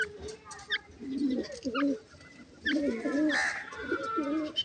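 Birds calling: repeated low, wavering cooing phrases, with a few short, sharp rising chirps between them.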